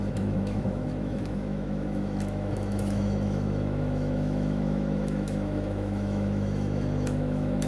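Electric sewing machine's motor humming steadily while the machine is not stitching, with a few faint clicks from handling the fabric and scissors.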